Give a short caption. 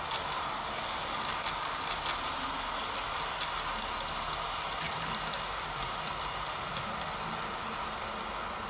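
H0m-scale model of the RhB Albula articulated train running along the layout's track: a steady whirr of the motor and wheels, with scattered light clicks.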